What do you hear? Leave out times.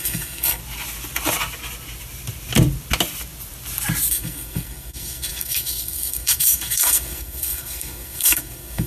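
Handling a boxed deck of cards and its cardboard box on a wooden table: light paper rustling and three sharp knocks as the box and cards are set down and moved.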